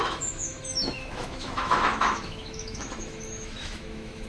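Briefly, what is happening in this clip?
Birds chirping a few times with quick falling calls, over scraping and knocking from stones and a trowel being handled during rubble-stone masonry work. A faint steady hum lies underneath.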